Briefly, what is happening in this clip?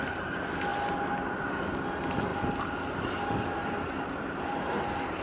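Harbour ambience: wind on the microphone over choppy water, with a steady distant engine drone from ships in the harbour.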